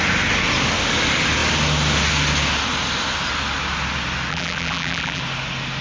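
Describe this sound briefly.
A stand-up scooter rolling past on an asphalt path.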